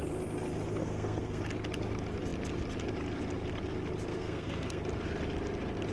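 Boat motor running steadily at low speed, a low even hum, with light water noise around the hull.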